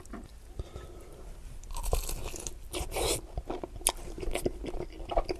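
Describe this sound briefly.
Close-miked chewing and biting of chicken wings, with crunching and many irregular short clicks throughout.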